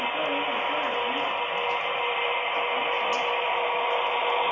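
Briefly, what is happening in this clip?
HO scale model train running on its track: a steady whirring rush with a constant hum through it.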